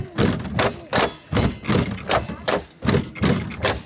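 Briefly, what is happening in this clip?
Bamboo poles of the Mizo Cheraw dance clapped together and knocked against the base poles in a steady rhythm.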